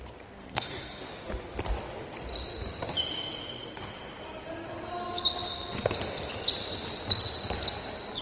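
Handball players' shoes squeaking on a wooden court in many short, high chirps from about two seconds in, with scattered thuds of the handball bouncing and being caught.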